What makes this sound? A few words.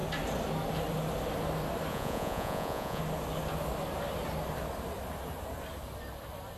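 monorail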